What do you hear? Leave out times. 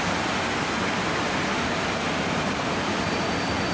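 Steam locomotive 35028 Clan Line, a Bulleid Merchant Navy class Pacific, running past with its train of Pullman coaches: a steady rush of locomotive and wheel noise that grows as it draws near.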